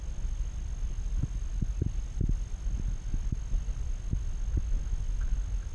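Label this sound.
camera handling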